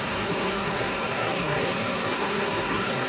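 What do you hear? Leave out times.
PET preform injection moulding machine running through a cycle on a six-cavity mould: a steady mechanical hum and hiss while the mould is closed, with a deeper low hum that drops away early.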